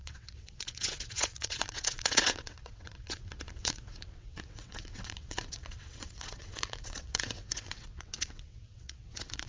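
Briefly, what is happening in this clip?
Thin plastic food sachets and wrappers crinkling and being torn open by hand in irregular bursts.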